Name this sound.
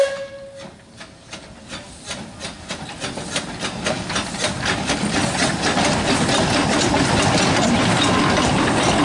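steam train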